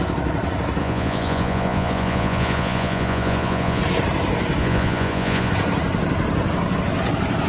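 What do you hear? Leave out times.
Small petrol engine of concrete-pouring equipment running steadily at an even speed during a concrete slab pour.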